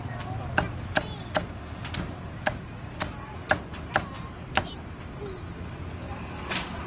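Cleaver chopping roast meat on a chopping board: a run of about nine sharp strikes, about two a second, then a pause and one more strike near the end, over a low street rumble.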